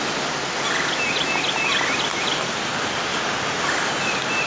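Steady outdoor rush of wind and moving floodwater, with a bird chirping in short high calls about a second in and again near the end, and a single sharp click about two seconds in.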